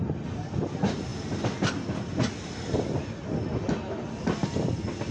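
Passenger coaches of an Indian Railways express rolling into a station: a steady rumble of wheels on rail with irregular sharp clacks, about one a second, as the wheels cross rail joints and points.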